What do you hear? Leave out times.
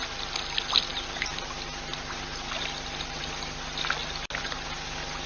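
Outdoor waterhole ambience picked up by a fixed wildlife camera.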